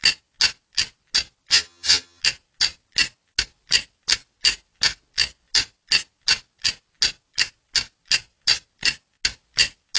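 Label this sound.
ticking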